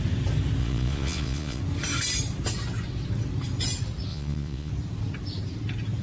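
Compressed air spitting from the drain valve of a Hino Profia F20C's air tank in a few short hissing bursts, the strongest about two seconds in, as the tank is blown down to purge collected water. A steady low engine hum runs underneath.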